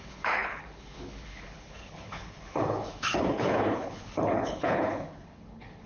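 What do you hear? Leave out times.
Metal pots and dishes clanking at a kitchen sink as they are washed and stacked. A couple of sharp clinks come early.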